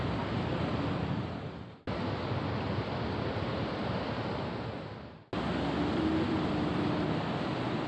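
Steady rushing of a swollen river running high and fast after heavy rain. It is broken by two abrupt cuts, about two seconds and five and a half seconds in.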